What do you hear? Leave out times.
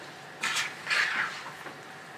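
Metal spoon stirring and scraping chicken in a karahi of hot ghee with fried onions and ginger-garlic paste, over a sizzle.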